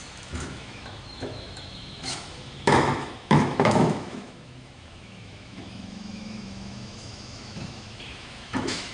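Metal parts of a small outboard engine's pull-start recoil starter clicking and knocking as they are worked into place by hand. A cluster of loud knocks comes about two and a half to three and a half seconds in, and a pair of sharper ones near the end.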